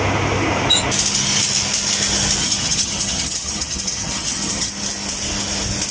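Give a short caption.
Electric arc welding.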